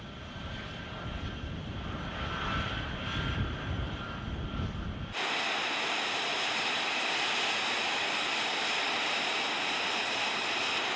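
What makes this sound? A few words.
jet engine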